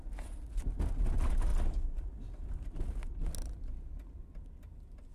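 Handling noise from a phone rubbing and knocking against a leather jacket sleeve inside a car, loudest about a second in, then settling to faint scattered clicks over a low steady cabin rumble.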